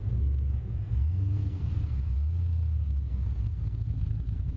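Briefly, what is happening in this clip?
Ford Mustangs' engines and exhausts rumbling as the cars drive slowly past one after another.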